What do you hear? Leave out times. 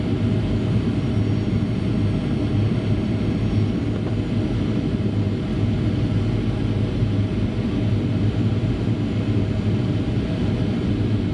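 Steady cabin drone inside a jet airliner during its approach, a constant low rumble with no change in level.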